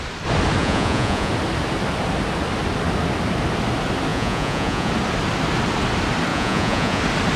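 Steady rush of river water running over limestone ledges and small cascades. It gets louder about half a second in.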